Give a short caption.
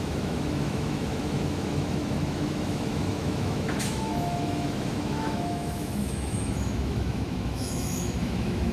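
A Metro Cammell MTR M-train moving through the platform, making a steady low rumble with humming tones from its running gear.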